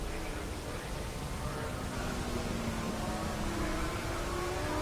Gold Cup 2020 ... 2 & 4 strokes ... Memorial Out ... dpa 4060s to Zoom H5 clipped to bag ...
Scarborough, UK, September 2020